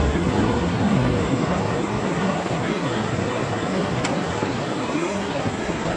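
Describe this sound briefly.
Steady wash of ocean surf mixed with wind, an even rushing noise with no clear breaks.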